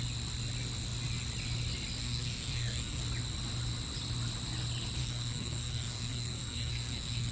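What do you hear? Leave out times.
Steady outdoor background with a constant low electrical hum and faint scattered high chirps.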